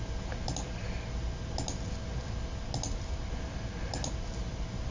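Computer mouse clicking: four single clicks about a second apart, faint against a low steady background hum.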